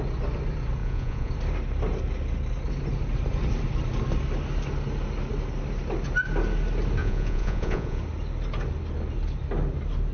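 Semi tractor-trailer's diesel engine running with a steady low rumble as the rig manoeuvres slowly through a turn. A brief high squeal from the rig comes about six seconds in.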